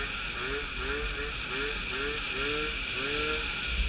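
Tuned 70cc two-stroke scooter engine with an aftermarket expansion exhaust running steadily under way, mixed with wind noise on the microphone that swells near the end.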